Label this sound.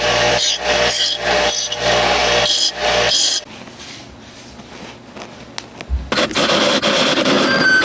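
bench grinder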